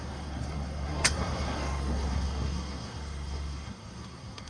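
Brake caliper bleeder screw cracked open with a wrench against a held brake pedal. There is a sharp click about a second in, then a soft hiss as pressurised brake fluid and trapped air are pushed out into the bleed hose, fading after a couple of seconds. A steady low hum runs underneath.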